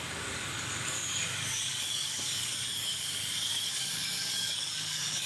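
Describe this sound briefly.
Metal scraper rasping against a diamond-plate steel door, stripping off old red paint.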